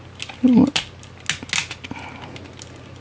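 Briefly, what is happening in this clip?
Hard plastic parts of a transforming robot action figure clicking and knocking as they are pushed and worked together by hand. There are a handful of sharp separate clicks.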